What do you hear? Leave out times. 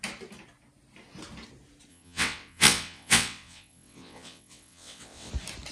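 A handful of sharp knocks and clatters.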